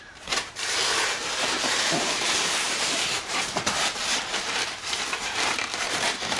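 A snug-fitting cardboard box being slid up out of its outer cardboard box: a steady scraping rub of cardboard on cardboard that starts about half a second in.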